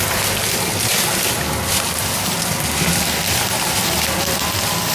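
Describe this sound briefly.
Wind rustling tall foxtail grass close to the microphone: a steady crackling hiss with a low rumble beneath and a few sharp clicks.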